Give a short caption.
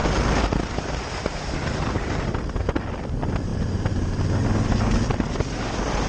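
Honda Varadero motorcycle being ridden along a gravel road: a steady rush of wind on the microphone over the running engine, swelling and dipping in loudness.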